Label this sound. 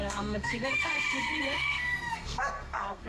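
bird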